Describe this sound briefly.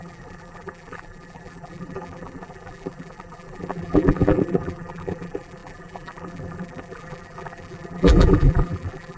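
Wind rushing steadily over an action camera's microphone from a paraglider's airspeed in flight. Several sharp knocks on the camera break through it.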